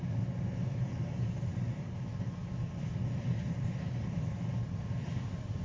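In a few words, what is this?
oil burner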